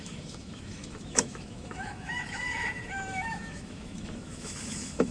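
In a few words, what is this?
rooster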